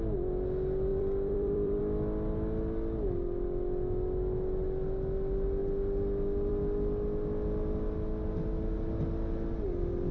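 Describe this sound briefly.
Tuned Lamborghini Urus's twin-turbo 4.0 V8 with a Novitec exhaust under hard acceleration, heard from inside the cabin.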